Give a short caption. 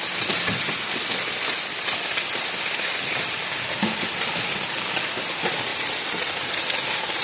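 Steady rain falling on the leaves of a broadleaf forest canopy: an even hiss full of scattered drips and patters.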